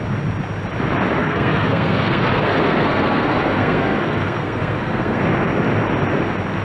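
Sea surf washing in a steady rush, growing louder about a second in and swelling again near the end.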